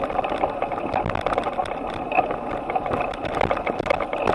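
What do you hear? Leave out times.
Ride noise picked up by an action camera mounted on a bicycle's handlebars: a steady rush with many small knocks and rattles from road vibration.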